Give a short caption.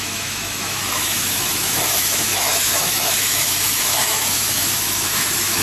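Henry cylinder vacuum cleaner running steadily, its suction hiss surging louder several times as the nozzle is worked along a wooden floor, with a few short knocks.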